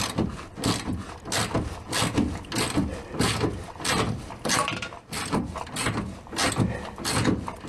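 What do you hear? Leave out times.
Socket ratchet wrench clicking in quick repeated runs as it is swung back and forth on a rusted bolt, working it loose by hand.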